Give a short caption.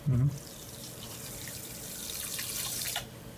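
Powdered enzyme cleaner poured from a tub into a plastic bucket of water.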